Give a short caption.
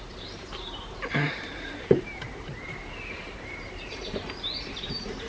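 Birds chirping and whistling in short phrases over a steady outdoor background.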